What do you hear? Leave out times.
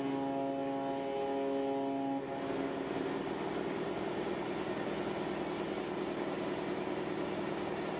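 Ferry's diesel engines and propellers running steadily as the ship pulls away from the quay, a constant low hum over churning water.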